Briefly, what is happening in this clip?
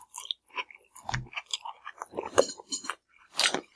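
Close-up eating sounds: rice noodles and chicken being chewed, a run of short irregular mouth clicks.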